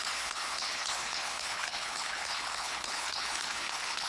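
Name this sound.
applause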